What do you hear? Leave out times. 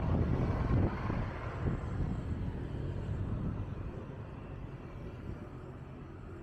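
City bus driving past close by.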